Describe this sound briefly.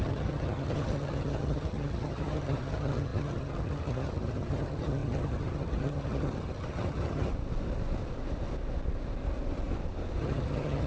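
Heavy wind blast buffeting the microphone on a moving motorcycle, a loud steady rumble, with the bike's engine and road noise running underneath.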